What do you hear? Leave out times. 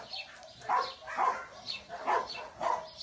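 Young dogs yapping and yipping in play.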